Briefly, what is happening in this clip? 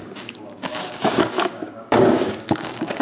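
A cardboard trading-card box being slid out of its sleeve and opened: cardboard rubbing and scraping with crinkling.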